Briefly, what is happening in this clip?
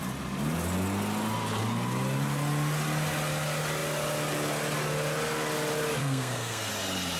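UAZ-469 off-roader's engine working under load as the vehicle wades through a river and climbs out up a muddy bank.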